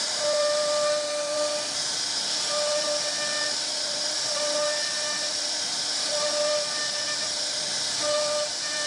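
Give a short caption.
CNC router spindle running at high speed with a router bit cutting a carved relief into a wooden panel: a steady high whine and hiss.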